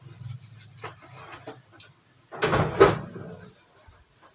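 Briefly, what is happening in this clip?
Electric oven's fan hum dying away just after the oven is switched off.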